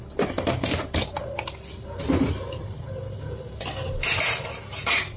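Metal kitchen utensils clinking and clattering in a series of separate knocks, the loudest about two seconds in, with a quicker cluster near the end.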